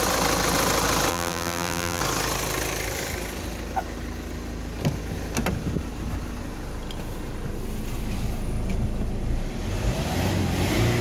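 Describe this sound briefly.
Mercedes OM646 2.2 CDI four-cylinder common-rail diesel idling steadily with the bonnet open.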